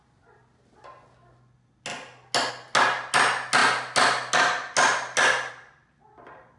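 A hammer driving a nail into a wooden board: about nine sharp, ringing strikes at a steady two to three per second, starting about two seconds in.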